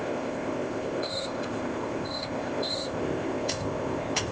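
Touch-control cooktop beeping as its heat setting is keyed in: three short high beeps, about a second apart. There is a steady fan-like hum underneath and two brief rustling hisses near the end.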